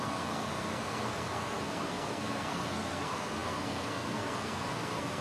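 Steady fan-like rushing noise with a faint hum, even throughout, with no hammer blows or clanks.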